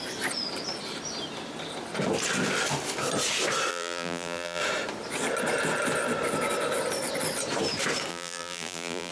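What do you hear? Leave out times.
Palette knife scraping and spreading oil paint, on the painting board and on the palette, in a run of short scraping strokes.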